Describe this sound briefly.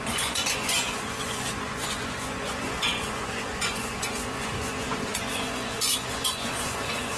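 Flat metal spatulas scraping and clinking against a round cast-iron griddle pan as a thick pancake is folded over and cut.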